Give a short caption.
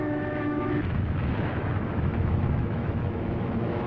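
Propeller fighter plane engines running in a continuous drone, the engine note shifting in pitch.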